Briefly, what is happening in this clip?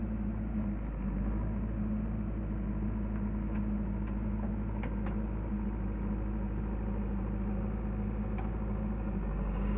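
JCB 3DX backhoe loader's diesel engine running steadily under load while the backhoe arm digs and swings, with a few short knocks from the bucket and hydraulic arm.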